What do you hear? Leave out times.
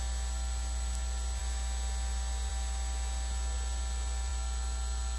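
Steady electrical hum with hiss, unchanging throughout: mains hum in the recording rather than any sound from the arena.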